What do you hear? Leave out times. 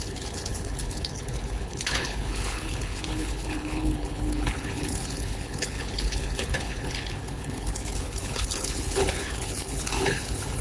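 Egg omelette with cheese slices sizzling in oil in a nonstick frying pan. A slotted spatula scrapes and taps against the pan now and then as the omelette is folded over.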